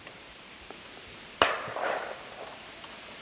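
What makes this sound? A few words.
rifle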